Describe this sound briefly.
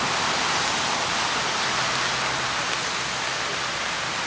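Steady rain falling, an even hiss throughout.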